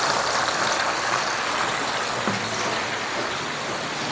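Turmeric fish-head gravy simmering in a wok: a steady bubbling hiss.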